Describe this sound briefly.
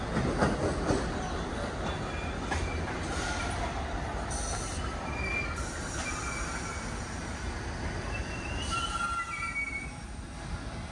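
New York City subway trains running through the station: a steady rumble of steel wheels on rail.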